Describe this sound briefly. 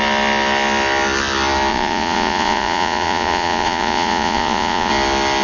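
Cordless electric hair clipper running with a steady buzz as it blends a fade on the back of the neck.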